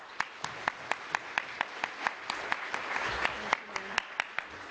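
Audience applause in a lecture theatre, with one person's claps standing out sharply at about four a second above the general clapping.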